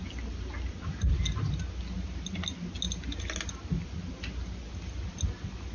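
Two cats eating from a small bowl: faint, irregular chewing and clicking, with a dull bump about a second in.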